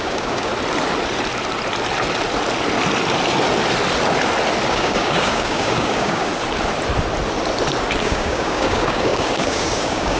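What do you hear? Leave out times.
Sea water washing and splashing against shoreline rocks, a steady hiss of surf, with wind buffeting the microphone in uneven low rumbles.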